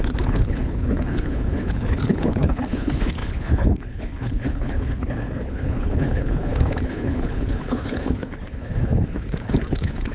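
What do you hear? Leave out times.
Electric mountain bike ridden fast down a leaf-covered dirt trail: tyres rolling over leaves and dirt, with wind on the microphone and frequent rattles and knocks from the bike over bumps.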